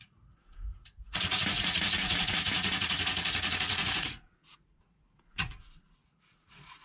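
A rapid, even mechanical rattle of clicks lasting about three seconds, followed a second later by a single sharp knock.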